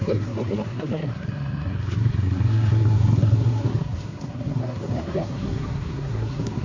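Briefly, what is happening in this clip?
Motorcycle engine running at low road speed in traffic, heard from the rider's seat.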